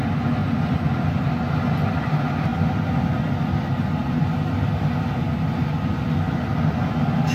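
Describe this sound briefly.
Chicken wings frying in hot oil in a stainless steel wok.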